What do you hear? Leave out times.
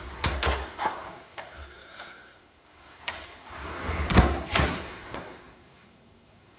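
Built-in fridge-freezer doors and drawers being opened and closed: a run of knocks and clatters in two bursts.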